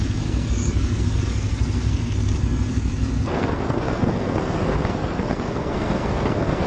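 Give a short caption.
Aprilia Tuono 1100 Factory's V4 engine with an Akrapovic slip-on exhaust running steadily at low revs as the bike rolls off slowly.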